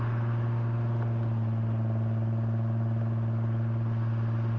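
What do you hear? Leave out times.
Lexus IS350's 3.5-litre V6 heard right at the tailpipe through an HKS Hi Power catback exhaust and Invidia midpipe, a loud steady exhaust drone.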